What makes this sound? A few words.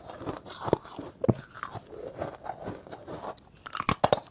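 ice eating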